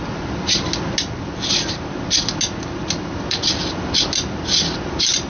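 Sharp metallic clicks of a stainless Ruger New Model Single Six revolver being handled with its loading gate open, as the cylinder and ejector rod are worked. There are about a dozen clicks, spaced irregularly, some in quick pairs.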